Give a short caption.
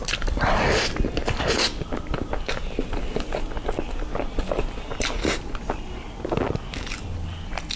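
Close-miked eating of soft cream cake: wet chewing, smacking lips and mouth clicks, coming irregularly, with occasional clicks of a metal utensil scooping the cake.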